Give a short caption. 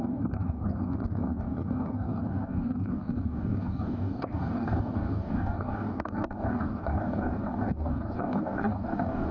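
Wind rushing over the camera mic and the steady rolling and drivetrain noise of a Specialized Crux Elite X1 cyclocross bike ridden hard through mud, broken by a few sharp knocks as the bike jolts.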